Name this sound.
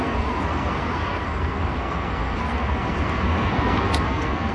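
traffic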